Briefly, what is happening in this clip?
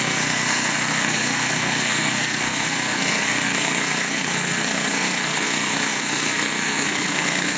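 Woodland Mills HM126 portable bandsaw mill running, its gas engine droning steadily while the band blade saws through a walnut log with a dense hiss.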